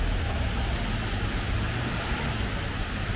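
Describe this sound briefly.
Steady city street ambience dominated by the low rumble of passing road traffic.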